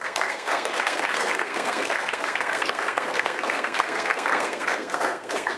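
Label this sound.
applause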